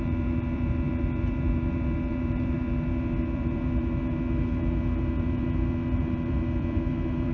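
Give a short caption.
Cabin noise of a Boeing 737-700 in flight, heard from a seat over the wing: the CFM56-7B jet engines and the airflow make a steady drone, a low rumble under a hum of several unchanging tones.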